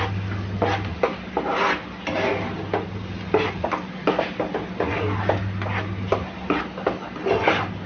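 A steel spoon stirring and scraping thick tomato-puree masala around a nonstick frying pan, a quick irregular run of scrapes and taps against the pan, with a light sizzle from the masala cooking on high heat.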